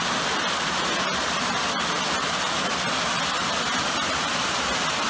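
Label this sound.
waterfall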